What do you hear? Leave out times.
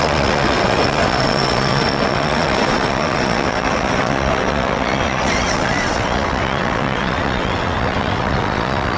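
Distant aircraft drone: a steady low rumble under outdoor noise.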